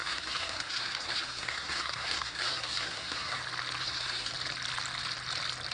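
Gasoline pouring in a steady stream from a plastic gas can through a funnel into a portable generator's fuel tank, a continuous trickling splash.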